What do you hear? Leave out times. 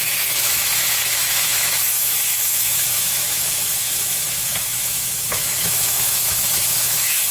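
A slice of ham frying in cooking spray and pan drippings in a square copper-coloured nonstick skillet: a steady hiss of sizzling fat that swells a few times.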